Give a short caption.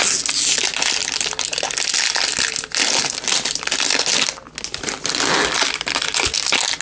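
Foil wrappers of 2019 Bowman Jumbo baseball card packs crinkling and tearing as the packs are handled and ripped open. It is a near-continuous rustle broken by a few short pauses.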